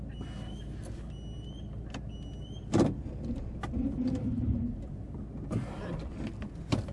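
Pickup truck engine running at idle as the truck creeps forward a couple of feet. A sharp knock about two and a half seconds in is the loudest sound, with a second knock near the end.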